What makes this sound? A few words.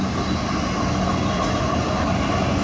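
vehicle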